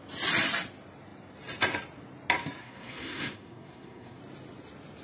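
Kitchen handling sounds: a brief brushing swish of hands working floured dough, then a few clinks and a knock of a ceramic plate on the counter, followed by a short scraping swish.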